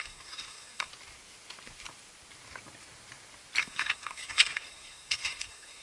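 Hiking boots stepping on loose, broken rock: irregular crunches and stones clinking underfoot, with a louder run of clatter about three and a half to four and a half seconds in.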